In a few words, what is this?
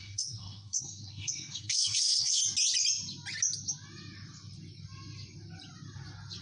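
lovebird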